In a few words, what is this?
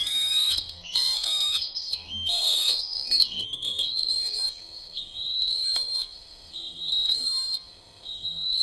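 bald eagle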